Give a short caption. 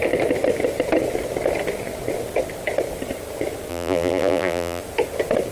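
Paintball markers firing in rapid strings of sharp pops.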